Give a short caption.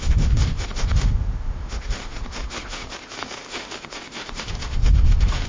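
Knife blade shaving thin curls off a small wooden stick in quick repeated scraping strokes.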